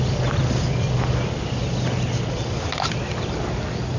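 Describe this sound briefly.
Horses shuffling and pulling at hay, with a few sharp clicks.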